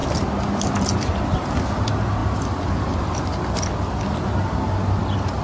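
Scattered light clicks and small rattles of a cable and its connectors being handled, over a steady low hum.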